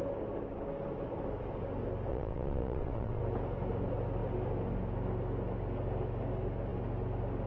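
Waterfall pouring onto and around a GoPro held right in the spray, a steady, deep rush of falling water.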